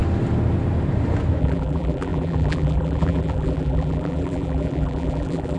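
Steady low road and engine rumble inside a car's cabin, the car crawling in slow motorway traffic.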